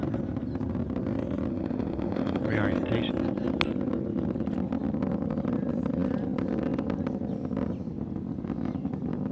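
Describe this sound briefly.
Steady low rocket-motor rumble from the Orion test capsule's launch abort system firing, heard from the ground, with a few sharp clicks over it.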